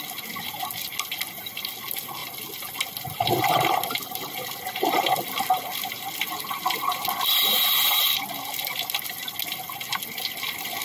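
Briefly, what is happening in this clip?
Scuba diver breathing through a regulator underwater.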